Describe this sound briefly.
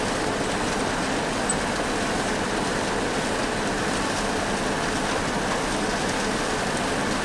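International 856 tractor and New Holland 36 pull-type forage chopper running together as they chop green grass: a loud, steady machine drone of engine, drive and chopper that never lets up.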